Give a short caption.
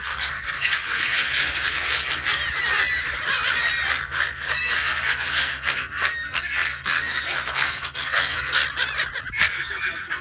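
A large flock of brown-headed gulls calling continuously close by, a dense, unbroken chorus of harsh squawks.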